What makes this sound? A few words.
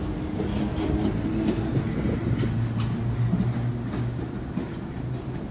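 subway train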